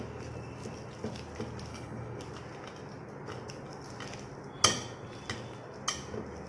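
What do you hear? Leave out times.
A hand beating thick, wet batter in a stainless steel bowl: soft squelching with scattered clicks and a few sharp knocks of the steel bowl.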